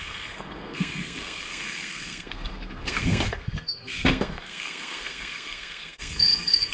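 Inspired Fourplay trials bike coasting, its rear freehub ratchet ticking steadily over tyre noise. A few heavier thumps come as the wheels hit bumps and drop onto dirt, and a brief high squeal sounds near the end.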